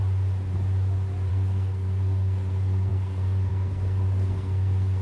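A sightseeing pirate ship's engine droning steadily while under way: a loud, constant low hum with a few steady higher tones above it.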